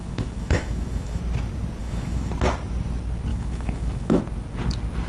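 Tabby cat biting and chewing at a cloth: about six sharp clicks, the loudest a little under two and a half seconds in and another about four seconds in.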